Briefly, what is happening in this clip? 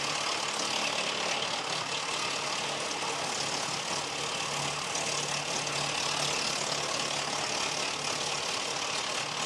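Tractor-driven Deleks DK-1800 disc wood chipper running off the PTO, a dense rushing noise of branches being chipped over the tractor engine's steady hum.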